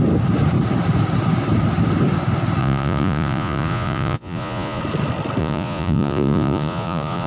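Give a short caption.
Vehicle engine running steadily while driving.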